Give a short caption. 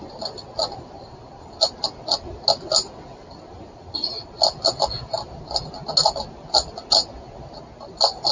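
Plastic megaminx faces being turned fast by hand: irregular sharp clacks, often in quick runs of several.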